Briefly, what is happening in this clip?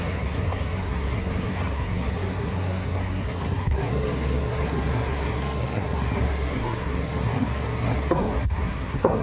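Low, held droning chords of an early-1930s film score over heavy hiss and rumble from an old soundtrack.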